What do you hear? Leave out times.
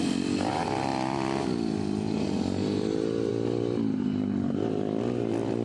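Motocross dirt bikes riding the track, engines revving up and falling off over and over, sometimes more than one at a time.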